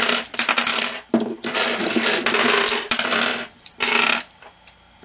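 Hard plastic Holey Megaminx puzzle pieces clicking and rattling as they are popped off the core and clatter onto a wooden table, in several irregular bursts with short pauses between.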